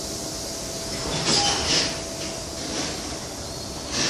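Passenger train of Mark 3 coaches pulling slowly out of the station, a steady low rumble with a faint hum. Brief hissing comes about one and a half seconds in.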